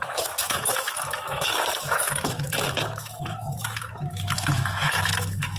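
Crushed-stone gravel crunching and shifting in irregular crackles under a Miniature Pinscher's paws and nose as she digs a nest in labour, over a steady low hum.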